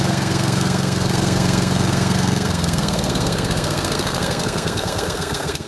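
Honda HRX476C2 lawnmower engine running steadily, then about three seconds in its speed drops as the mower goes into tall grass, a drop that can mean the engine is being overloaded by cutting too much grass. The engine sound cuts off just before the end.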